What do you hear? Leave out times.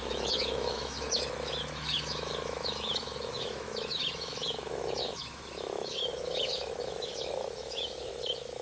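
A breeding chorus of many common frogs: a continuous, pulsing low croaking from males calling during spawning. Quick high chirps run steadily over the chorus.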